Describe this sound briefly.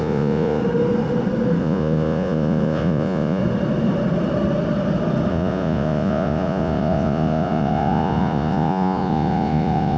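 Busan Metro Line 3 train pulling out of a station and accelerating, heard from inside the car.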